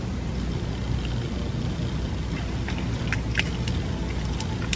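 Steady low rumble of a car's interior, with a few small, sharp clicks about three seconds in and again near the end as lip gloss is applied and the lips pressed together.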